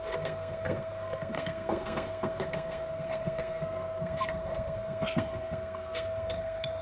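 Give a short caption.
A metal knife scraping and clicking against the rim of a metal pan, with knocks as the pan is handled.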